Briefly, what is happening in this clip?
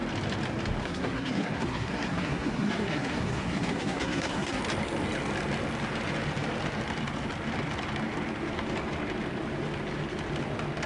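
Model railway trains running over the layout's track: a steady rolling noise with rapid small clicks of wheels over rail joints.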